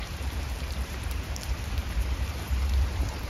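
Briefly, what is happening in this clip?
Steady rain falling on wet ground and leaves, with scattered light drop ticks over a low steady rumble.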